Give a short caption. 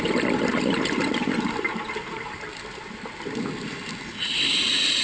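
Scuba diver breathing through a regulator underwater: a hissing inhale.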